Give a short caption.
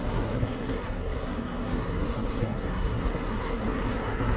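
Steady low wind and road rumble on the microphone of a camera riding along a bike lane.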